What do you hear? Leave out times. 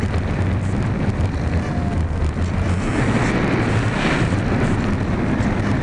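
Steady drone of a model aircraft's motor and propeller heard from on board, with wind rushing over the microphone.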